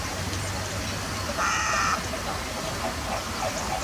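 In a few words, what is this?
bird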